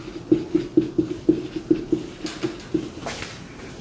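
Marker pen writing on a whiteboard: a quick run of short strokes and taps, several a second, with a couple of longer swishes in the middle.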